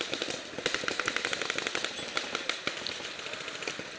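Paintball markers firing rapid strings of shots, about ten a second, the densest burst from about a second in to about two and a half seconds, then thinner scattered firing.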